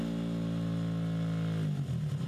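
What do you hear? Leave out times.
Honda CB125R's single-cylinder four-stroke engine running on a chassis dyno through an aftermarket Scorpion Serket exhaust.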